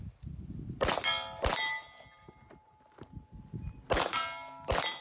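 .22 rimfire pistol firing five shots at steel plates, each sharp shot followed by the steel plate ringing from the hit. Two shots come about half a second apart, then after a pause of over two seconds three more come in quick succession.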